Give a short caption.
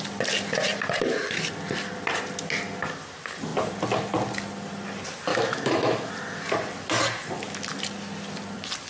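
Wooden spoon stirring prawn curry in a clay pot, with irregular knocks and scrapes of the spoon against the pot's sides.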